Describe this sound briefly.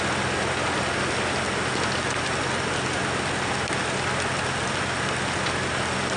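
Steady hiss of light rain, with a few scattered ticks of drops. A low, steady hum runs underneath.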